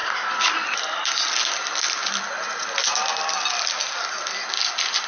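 Paper wrapper crinkling in the hands, then the flaky crust of a pretzel croissant crackling as it is torn apart: a run of dry crackles, loudest about halfway through.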